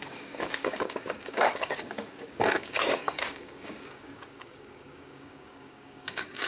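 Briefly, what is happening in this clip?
Wire-feed welder arc crackling on the steel drag link rod in separate bursts as welds are laid: short ones early on.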